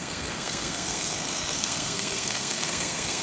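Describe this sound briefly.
Fish sizzling in a cast iron skillet over a wood-fired brick rocket stove.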